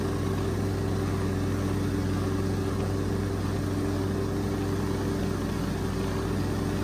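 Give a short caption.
Commercial lawn mower's engine running steadily under load while mowing, one even drone that does not change.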